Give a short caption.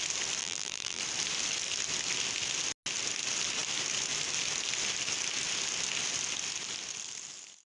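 Heavy rain pouring down, a dense steady hiss.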